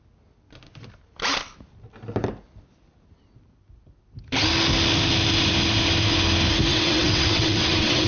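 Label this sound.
cordless drill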